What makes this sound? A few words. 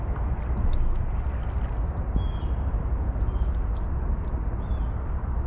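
paddle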